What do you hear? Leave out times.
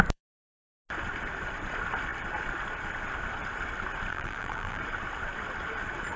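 Water rushing steadily down an open water-slide flume, heard from a rider's onride camera.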